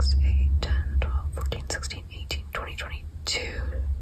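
A woman whispering under her breath, counting crochet stitches quietly to herself.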